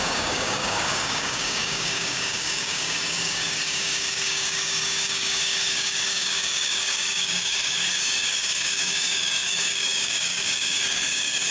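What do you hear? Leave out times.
Motorised Tomy TrackMaster toy locomotive running along plastic track hauling coaches: a steady whirring motor and gear whine.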